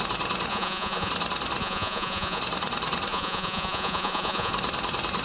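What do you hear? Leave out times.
Laminar flow Stirling engine built on a stock VW cylinder with a solid graphite piston, running with a fast, steady mechanical clatter.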